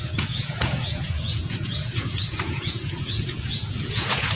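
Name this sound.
animal chirps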